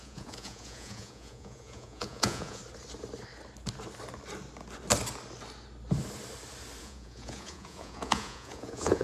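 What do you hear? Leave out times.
A cardboard shipping box being pulled open by hand after its tape has been slit with a knife: irregular knocks, taps and scrapes of the cardboard flaps, with rustling of packing paper.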